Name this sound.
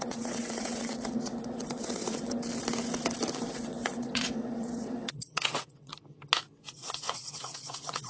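scrub brush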